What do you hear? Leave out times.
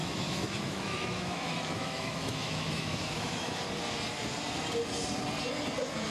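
Several racing kart engines running at speed on a circuit, loud and continuous, their pitch rising and falling as the karts accelerate and lift off through the corners.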